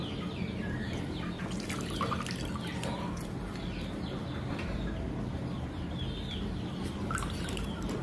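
Lime juice dripping and trickling into a ceramic bowl from a hand-held metal citrus press as halved limes are squeezed, with a few light clicks.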